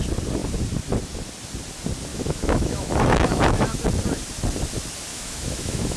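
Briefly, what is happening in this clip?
Storm wind gusting hard across the microphone, with leaves and branches rustling.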